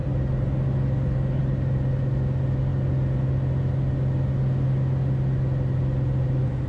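Light single-engine airplane's piston engine and propeller running steadily, a constant low drone heard from inside the cockpit, dipping slightly near the end.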